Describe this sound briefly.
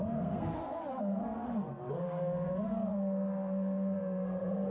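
FPV freestyle quadcopter's brushless motors and propellers on 6S whining, the pitch sliding up and down with throttle.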